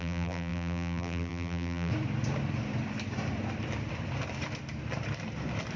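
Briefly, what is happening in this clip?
Steady low motor hum throughout, with faint light crackles of a thin plastic bag being handled while its edge is melted shut over a small oil-lamp flame.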